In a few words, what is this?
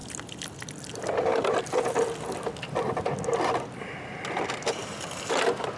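water spray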